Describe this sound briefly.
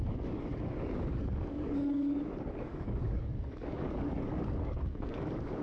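Studded fat-bike tires rolling over packed snow, a continuous rough rolling noise mixed with wind buffeting the camera's microphone.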